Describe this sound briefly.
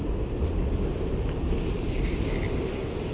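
Steady wind buffeting the microphone over breaking ocean surf.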